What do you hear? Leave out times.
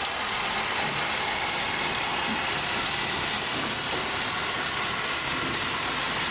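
Motorized toy train running steadily around its plastic track: an even whir of the small motor and wheels that doesn't change.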